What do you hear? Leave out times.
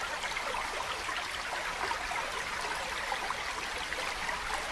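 Steady running water, like a babbling stream, with a fine, continuous trickling texture.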